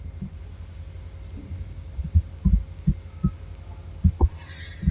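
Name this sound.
thumps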